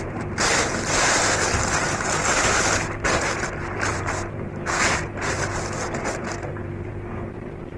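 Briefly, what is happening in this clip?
Person chewing a mouthful of plov (rice pilaf) close to the microphone, with irregular short rustles and a few small clicks over a low steady hum.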